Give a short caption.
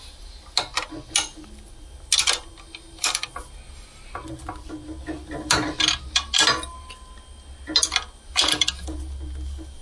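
Wrench ratcheting as the nut on a rivet-press jig is tightened down.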